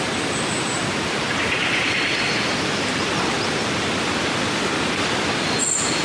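Wind in tree leaves: a steady outdoor hiss and rustle, with a short high-pitched sound about two-thirds of the way through.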